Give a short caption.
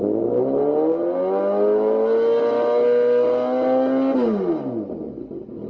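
Kawasaki Z800 inline-four engine running at standstill through a Lextek CP8C carbon slip-on silencer, idling between quick throttle blips.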